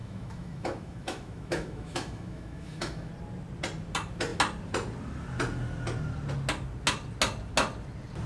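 Hand hammer striking on a concrete wall: about a dozen sharp knocks at an irregular pace, some in quick runs of two or three, over a steady low background rumble.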